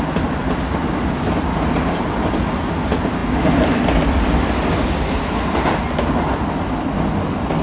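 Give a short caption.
Keisei 3000 series electric train running along the line, heard from inside its front car: a steady rumble of wheels on the rails and the running gear that swells and eases slightly as it goes.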